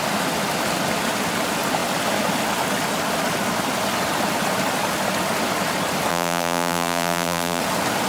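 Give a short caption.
Steady rush of running water from a small stream pouring over a low cascade, even and unbroken throughout.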